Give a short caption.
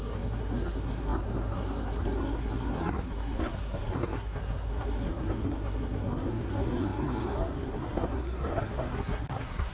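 Motorboat engine running steadily while the boat is under way, with heavy wind buffeting the microphone.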